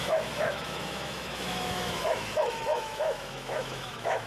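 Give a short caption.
Kubota L6060 tractor's 2.4 L four-cylinder turbo diesel running steadily.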